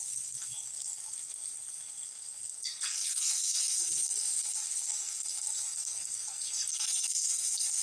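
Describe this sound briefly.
Batter-coated potato slices deep-frying in hot oil in an iron kadhai.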